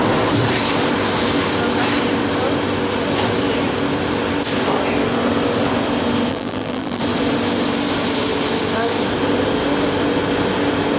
Porto, Rua de Miguel Bombarda - lavandaria olimpica
at the door of a laundry business. small room, a table for taking orders, one old, run-down, commercial washing machine doing it's cycle, puffing and steaming.